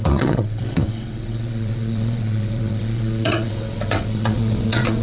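Steel handle and frame parts of a garden dump cart knocking and clanking as they are handled and fitted together, several sharp knocks spread through the stretch, over a steady low hum.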